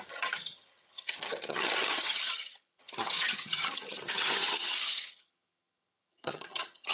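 Loose Lego bricks and small plastic toy pieces clattering and rattling in the body of a toy garbage truck as it is moved and tipped up to dump its load. Two long stretches of clatter, then a sudden break and a few shorter clatters near the end.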